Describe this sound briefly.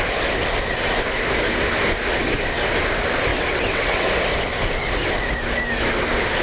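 Extra 330SC model aeroplane's motor and propeller droning in flight under heavy wind rush on its wing-mounted keychain camera.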